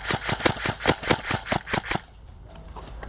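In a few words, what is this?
airsoft rifle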